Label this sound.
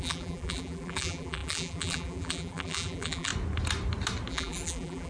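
screw scraping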